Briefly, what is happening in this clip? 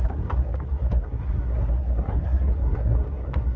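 Maruti Suzuki Gypsy 4x4 driving on a rough jungle track: a steady low engine and road rumble, with scattered knocks and rattles from the body.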